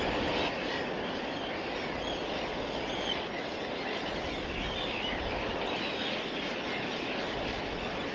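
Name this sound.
bird flock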